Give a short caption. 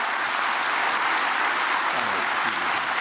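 A large crowd applauding: dense, steady clapping that keeps going at an even level.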